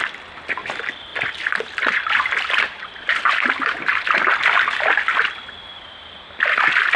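Whitetail bucks scuffling in dry leaf litter: three bursts of dense crackling and rustling, with short lulls between them.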